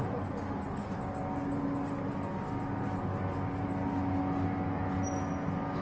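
Steady running hum of a vehicle over city street noise, with a few low tones held throughout. A short high beep sounds about five seconds in.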